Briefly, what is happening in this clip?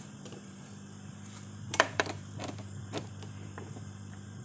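Irregular metallic clicks and taps of an Allen key working the bolts of a motorcycle exhaust's mounting bracket as it is unbolted, over a steady low hum.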